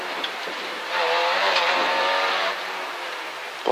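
Peugeot 205 F2000 rally car's engine heard from inside the cabin, running at speed on a stage. The engine note swells for about a second and a half from about a second in, then drops back.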